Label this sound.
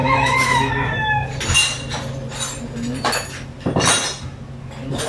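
rooster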